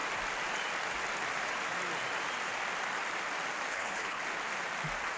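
A large audience applauding steadily, a dense, even clapping with no break.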